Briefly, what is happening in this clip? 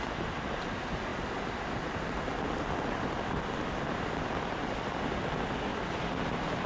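Heavy rain falling steadily on a paved alley, an even hiss of rain with a few sharper drips.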